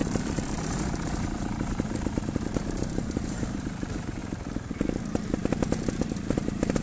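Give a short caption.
Trials motorcycle engine running close to the camera.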